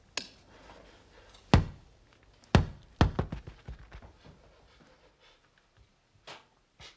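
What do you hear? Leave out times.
A child's ball dropping and bouncing on the floor: a few single thuds.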